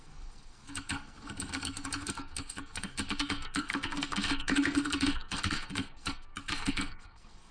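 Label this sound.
computer keyboard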